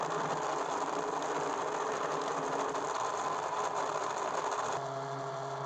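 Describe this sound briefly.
Anex electric blender running, whirring steadily as it blends grapes with ice cubes and cold water into juice.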